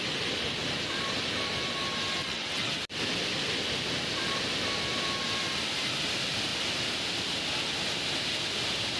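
Floodwater rushing in a loud, steady torrent as muddy water pours through debris, broken once by a short drop-out about three seconds in.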